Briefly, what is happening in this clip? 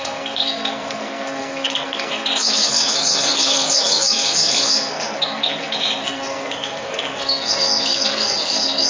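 Goldfinch singing.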